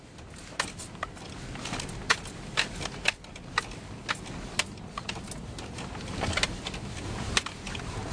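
Inside the cab of a Chevy S10 pickup driving over rough, snow-covered ground: a low engine and tyre rumble that grows louder, with frequent sharp knocks and rattles as the truck jolts over the bumps.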